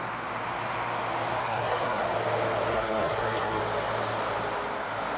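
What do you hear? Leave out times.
Boeing 787-8 Dreamliner's GE GEnx jet engines at approach thrust on final descent.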